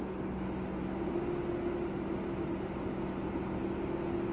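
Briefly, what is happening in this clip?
JCB 3DX backhoe loader's diesel engine running steadily, with a constant droning hum.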